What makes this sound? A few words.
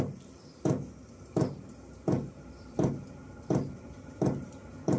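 fuel pump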